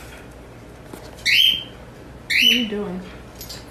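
Cockatiel giving two loud, shrill calls about a second apart.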